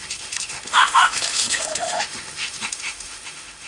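A dog barking twice in quick succession about a second in, followed by a few fainter yips.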